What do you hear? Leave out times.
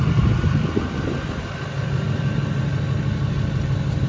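Lifted Duramax diesel pickup's engine running at low revs as the truck drives slowly about, with a steady, even clatter from the exhaust.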